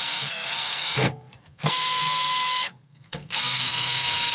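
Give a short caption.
Hot-air gun blowing steadily as it heats an acrylic strip for bending, switched off and on again several times.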